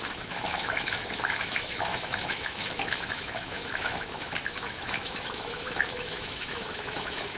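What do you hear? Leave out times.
Steady rainfall with dense dripping and pattering of drops. Short high chirps from a small animal come now and then.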